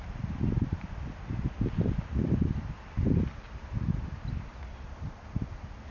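Wind buffeting the microphone in irregular gusts, over a steady low rumble from distant diesel freight locomotives working under power.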